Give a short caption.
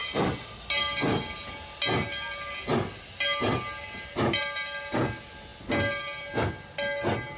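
Steam locomotive pulling out.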